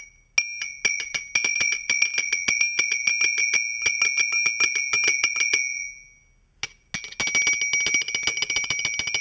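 Metal spoon stirring tea in a ceramic mug, striking the sides in rapid ringing clinks, about eight to ten a second. The clinking breaks off for about a second past the middle, then starts again.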